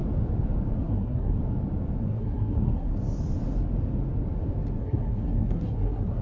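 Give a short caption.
Steady low rumble of a car's engine and tyres heard from inside the cabin while driving.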